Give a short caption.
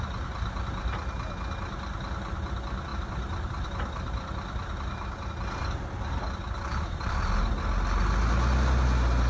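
Heavy diesel engines of earthmoving machines (bulldozer and dump trucks) running, in several cut-together shots. In the first a back-up alarm beeps.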